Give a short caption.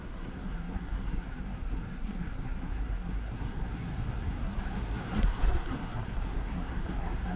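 Steady road and engine noise of a car cruising on a highway, heard from inside the cabin.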